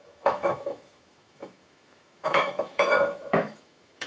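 Steel barrel-nut wrench clinking and knocking against a rifle's barrel nut and barrel while it is worked to unscrew the nut: a few sharp metallic clinks with a short ring, a pair about half a second in and a quicker cluster around the middle.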